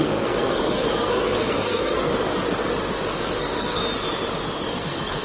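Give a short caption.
Bell 206 JetRanger helicopter's turbine engine running on the ground with the main rotor turning: a steady, dense engine and rotor noise.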